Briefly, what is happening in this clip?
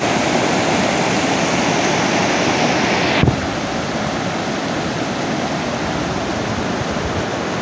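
Muddy floodwater of a swollen river rushing over rocks, a steady rush of water.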